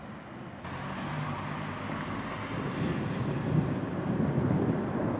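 Thunder following a lightning flash: a rumble that starts abruptly about half a second in and builds steadily louder.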